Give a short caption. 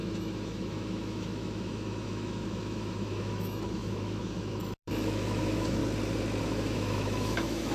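JCB 3DX backhoe loader's diesel engine running steadily, with a few scattered knocks and clatters.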